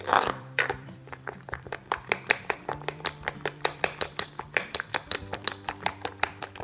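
Metal spoon clinking against a stainless steel bowl while beating a raw egg mixture with vegetables, a fast, even run of light clicks, about five a second.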